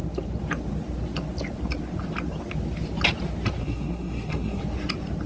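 Close-up mouth sounds of someone chewing food, with smacking lips: scattered short, irregular clicks.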